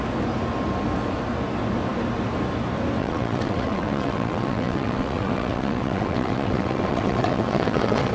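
Steady hum of an N700-series Shinkansen train standing at the platform, mixed with general station-platform din. A few faint clicks come near the end.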